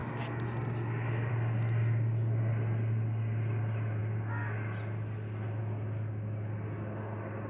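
Steady low mechanical hum over a rushing background noise, slightly louder about two seconds in.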